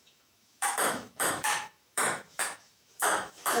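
Table tennis rally: a celluloid-type ball clicking off the bats and bouncing on the table, about eight hits in quick succession starting about a second in.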